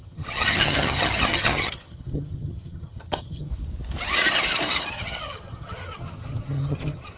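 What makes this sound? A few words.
RC car motor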